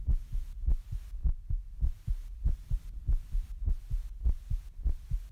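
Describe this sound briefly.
Human heartbeat, a steady, even rhythm of low thuds over a low hum, as the heart recovers after exercise.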